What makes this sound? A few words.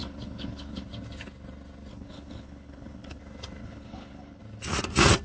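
impact wrench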